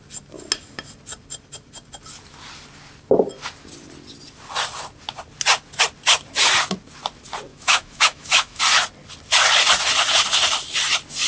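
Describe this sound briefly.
A bristle brush scrubbing flour through a fine stainless-steel mesh sieve.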